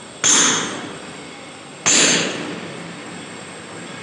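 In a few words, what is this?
hammer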